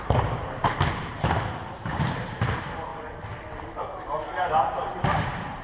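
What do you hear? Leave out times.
A ball repeatedly thudding and bouncing on a sports-hall floor, each impact ringing in the large echoing hall. Players' shouts and calls come and go, with short high squeaks of shoes on the court.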